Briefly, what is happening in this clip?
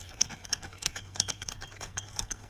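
Garden Weasel cultivator's spiked steel tine wheels worked back and forth through loose topsoil, a steady run of clicks, clatters and crunches as the tines break up the soil and blend the new topsoil into the ground beneath.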